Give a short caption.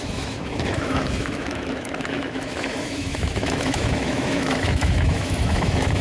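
Mountain bike descending a rough trail at race speed: a continuous rush of tyres over dirt and rock with the bike rattling over the terrain, and heavier low thumps now and then.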